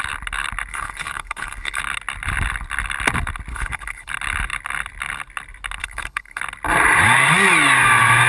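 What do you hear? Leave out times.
Gusty wind buffeting the wing-mounted camera's microphone, choppy and uneven.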